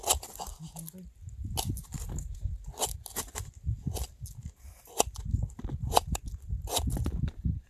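Irregular crisp crunches and cracks, several a second and uneven in spacing, over a low uneven rumble.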